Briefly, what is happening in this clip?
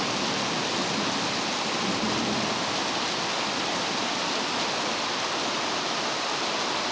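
Heavy rain pouring steadily in a thunderstorm.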